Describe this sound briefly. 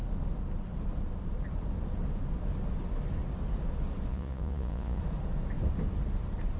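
Scania S450 truck heard from inside the cab while driving along at a steady speed: a low, even diesel engine rumble with tyre and road noise over it.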